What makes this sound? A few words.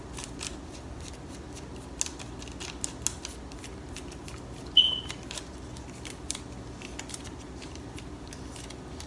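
wax strip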